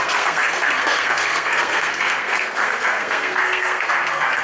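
Wedding guests applauding: many hands clapping at once, steady throughout.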